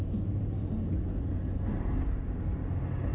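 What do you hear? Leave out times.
Ford Super Duty pickup's 6.7 L Power Stroke V8 turbo-diesel cruising at highway speed, heard from inside the cab: a steady low engine drone under tyre and wind noise.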